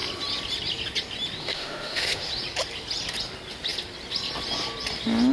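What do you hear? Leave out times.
Small birds chirping faintly, short high chirps scattered all through, with a few light clicks.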